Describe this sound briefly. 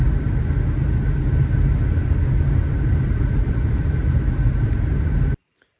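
Car driving on a sealed road, heard from inside the cabin: a steady low rumble of tyres and engine.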